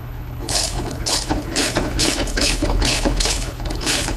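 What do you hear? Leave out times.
Hand ratchet turning a Torx T30 bit to pre-loosen a tight bolt.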